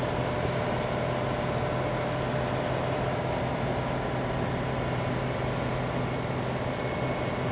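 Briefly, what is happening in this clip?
Vermeer D500x500 Navigator horizontal directional drill running: a steady, loud diesel engine and hydraulic drone with a strong low hum and a constant higher whine.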